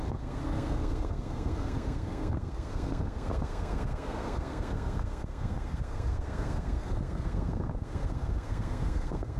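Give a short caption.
Wind rushing over the microphone of a moving motorcycle, steady and loud, with the drone of its engine and road noise underneath.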